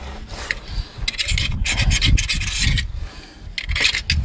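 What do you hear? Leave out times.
Hand scraping at the underside of a Władimirec T25 engine block where the oil pan seats, cleaning off the old cork gasket. A few light clicks come first.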